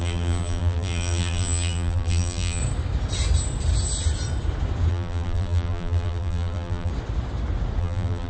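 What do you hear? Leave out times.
Freight train of autorack cars rolling past on steel rails: a steady low rumble of wheels on track.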